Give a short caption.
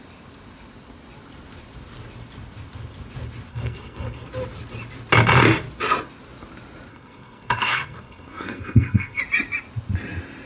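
A serrated bread knife sawing through a cooked pork joint on a stainless-steel tray, the blade and a carving fork scraping and clinking against the metal.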